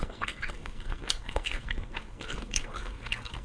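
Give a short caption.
Cooked crayfish shells cracking and crackling as they are pulled apart by hand, mixed with close-up chewing.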